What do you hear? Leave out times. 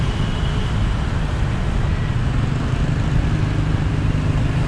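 City street traffic: a steady rumble of passing cars and motorbikes.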